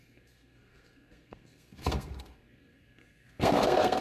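Handling noise around an open refrigerator door: a soft knock about two seconds in, then a louder thump and rustle near the end.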